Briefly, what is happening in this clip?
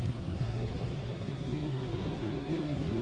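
A motor running steadily, a continuous hum whose pitch shifts slightly up and down a few times over a low rumble.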